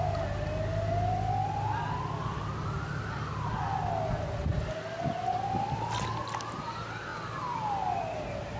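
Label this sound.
siren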